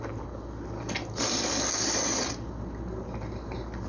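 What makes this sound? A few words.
noodle slurping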